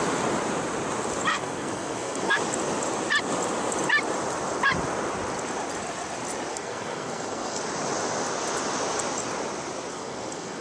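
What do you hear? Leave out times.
Steady rush of surf.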